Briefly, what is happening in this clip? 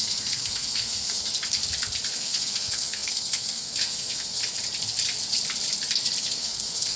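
Car wash water spray hissing steadily, with many small splashes ticking against a surface.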